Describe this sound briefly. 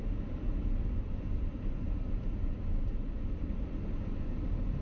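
Steady low rumble of a car driving slowly on a road, engine and tyre noise heard from inside the car, with a few brief ticks.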